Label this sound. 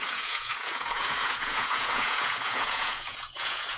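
foil wrapper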